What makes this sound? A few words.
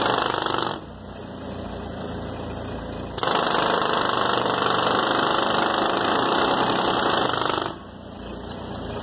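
jackhammer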